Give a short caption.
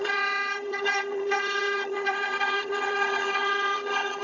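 6090 desktop CNC router's spindle whining at a steady pitch while its bit carves a relief into a wooden board, with a rough, constantly fluttering cutting noise over the whine.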